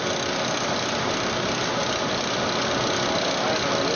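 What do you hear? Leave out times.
Rotary bottling tri-block (rinser, filler and capper) running in production, bottles fed through its timing screw: a steady dense mechanical clatter with a constant hum underneath.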